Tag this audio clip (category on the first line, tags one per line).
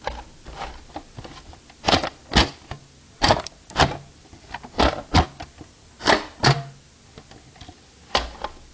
Sound effects > Other mechanisms, engines, machines
VHS
buttons
push
plastic